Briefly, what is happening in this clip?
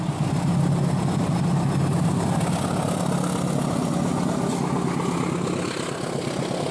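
Long-hood diesel-electric locomotive passing close with a passenger train.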